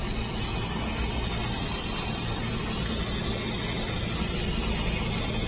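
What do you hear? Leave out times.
Washing machine running underneath: a steady low hum from its motor and belt drive.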